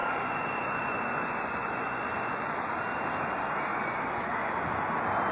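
Interceptor 052 toy RC helicopter in flight: its small electric motors and rotors make a steady faint whir with a thin high whine, over an even hiss.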